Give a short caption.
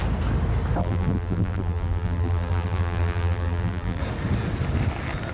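Outdoor location sound with wind on the microphone.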